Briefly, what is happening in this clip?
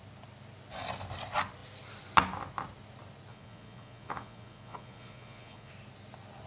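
Wooden ice cream sticks and a plastic ruler being handled on a tabletop: soft rubbing, a few light clicks and taps.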